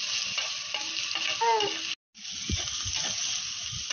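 Onions with ginger and garlic paste sizzling in hot oil in a clay pot, stirred and scraped with a metal slotted spatula, whose clicks and knocks against the pot come through the steady sizzle. The sound drops out for a moment about two seconds in.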